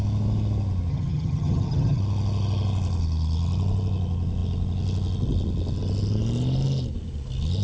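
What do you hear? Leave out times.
Land Rover engine working off-road, its note rising and falling as the throttle is opened and eased.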